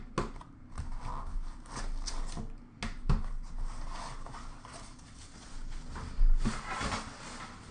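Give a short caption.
Scattered clicks, scrapes and knocks of a trading-card box being opened by hand, its insert lifted out and a hard plastic card case handled.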